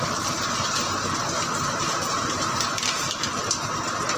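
Chopped onion and garlic sizzling in hot oil in a wok under freshly added tomato sauce: a steady hiss with scattered small crackles.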